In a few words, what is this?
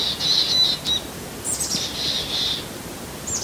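songbird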